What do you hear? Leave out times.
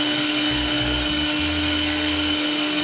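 CNC wood router's spindle running with a steady high whine as its bit carves a relief design into a wooden board, with a low rumble that comes and goes as the head moves.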